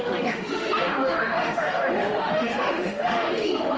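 Women's voices talking in a large hall, the words not clear enough to make out.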